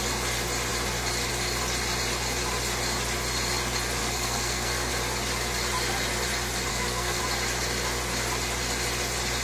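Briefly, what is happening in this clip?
Aquarium filtration running steadily: a low pump hum with a constant rush of bubbling water.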